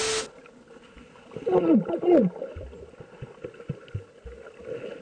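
A burst of TV static with a steady beep cuts off about half a second in. Then comes muffled sloshing water close to the camera, with two loud, falling, voice-like cries about two seconds in and a few low knocks.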